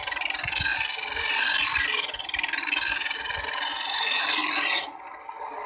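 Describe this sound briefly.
Curved steel blade being ground on a pedal-driven grinding wheel, throwing sparks.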